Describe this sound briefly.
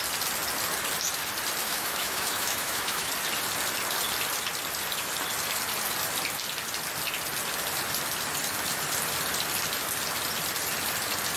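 Steady rain on a tin roof and gutter, with many individual drops tapping sharply over an even hiss.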